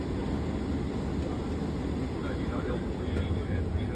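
Steady low drone of an airliner cabin: engine and air-system noise. Faint voices come in over it from about halfway through.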